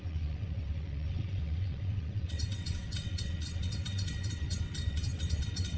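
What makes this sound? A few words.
train horn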